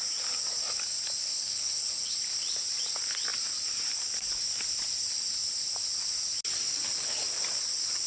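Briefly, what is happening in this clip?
A steady, high-pitched insect chorus drones without a break, with scattered light rustles and clicks from banana leaves and dried fish being handled.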